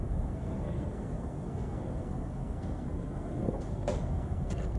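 Rebuilt Chevy 305 small-block V8 running on a test stand with a steady, rough low rumble; the owner thinks it needs more gas before it will idle. A couple of sharp clacks near the end.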